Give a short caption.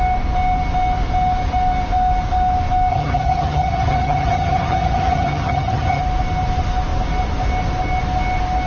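The ferry's onboard machinery runs steadily: a loud low rumble with a constant whine held on one pitch.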